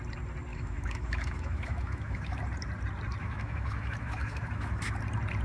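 Steady low hum with trickling water, from a swimming pool's circulation running.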